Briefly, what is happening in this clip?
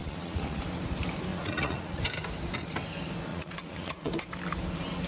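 Metal spoon stirring in a stainless steel pot of beans and sliced hot dogs, with repeated clinks and scrapes against the pot over a steady low hum.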